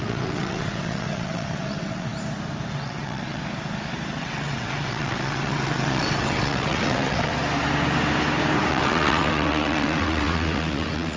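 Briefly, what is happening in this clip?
Road traffic.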